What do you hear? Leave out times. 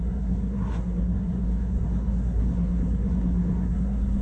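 Steady hum of a cartridge filmstrip projector running.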